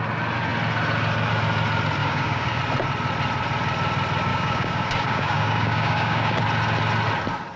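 An SUV's engine running at idle: a steady low hum with a few sharp clicks over it. It dies away near the end.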